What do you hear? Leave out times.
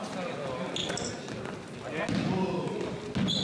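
Basketball bouncing on a hardwood gym floor during play.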